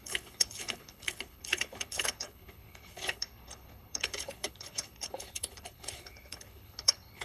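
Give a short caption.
Ratchet clicking in quick runs as a socket on a long extension backs bolts out.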